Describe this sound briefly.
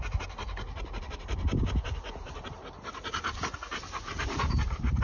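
Dogs panting close to the microphone in quick, even breaths.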